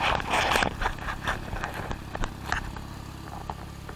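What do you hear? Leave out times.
Motorcycle engine running steadily at low speed on a rough dirt road.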